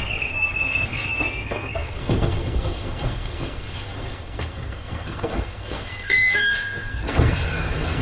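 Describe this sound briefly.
Electric train noise at a station: a steady low rumble.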